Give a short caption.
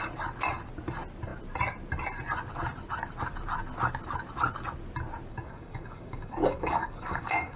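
A fork beating egg and seasonings in a bowl: quick, irregular clicks and scrapes of the fork against the sides of the bowl, with a few louder knocks.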